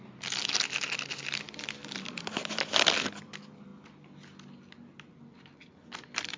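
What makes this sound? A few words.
plastic wrapper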